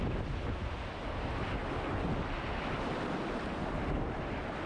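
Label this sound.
river rapid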